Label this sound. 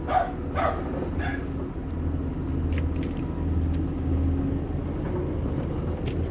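dog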